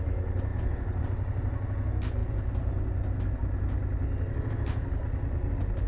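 Motorcycle engine running steadily at low speed, heard from on board the bike, with a sharp tick about every two and a half seconds.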